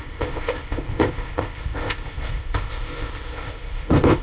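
Handling noise from a cardboard plastic-model-kit box and its contents: light rustles and taps, then a louder double knock about four seconds in.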